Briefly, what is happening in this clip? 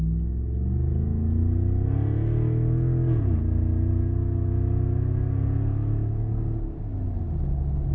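Chevrolet pickup's engine through a true dual exhaust with Carven R-series mufflers and turn-down dumps, heard inside the cab, which is really loud. It accelerates hard from a stop.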